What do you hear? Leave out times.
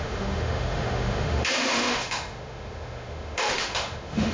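A string of short farts, mostly hissing.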